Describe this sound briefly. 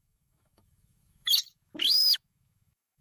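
Buff-banded rail calling, from a looped bird-lure recording.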